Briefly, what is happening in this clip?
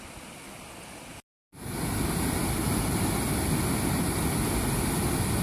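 Mountain river water running over a stony bed. After a sudden cut, a much louder, steady rush of white water pours over a rock ledge. After another short break, a small waterfall splashes into a pool, quieter again.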